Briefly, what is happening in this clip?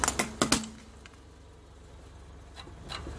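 A car's engine runs as its tyre rolls slowly over plastic objects, a flashlight and toy binoculars.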